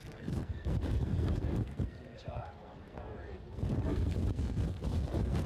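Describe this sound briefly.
Men's voices talking close by, with gusty wind rumble on the microphone.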